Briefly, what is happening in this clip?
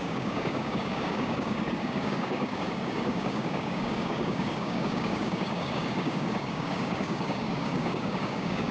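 JR Freight container train of loaded flatcars rolling past, its wheels running on the rails.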